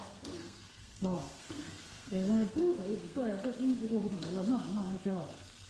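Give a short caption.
Food frying and sizzling in a pan while it is stirred.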